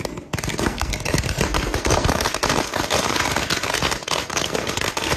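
A string of firecrackers going off in a dense, rapid crackle of pops, starting after a short gap about half a second in.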